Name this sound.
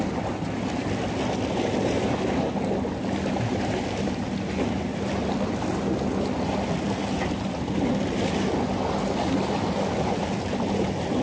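waves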